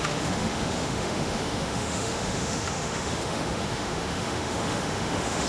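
Steady outdoor background hiss with a few faint, short, high bird chirps scattered through it.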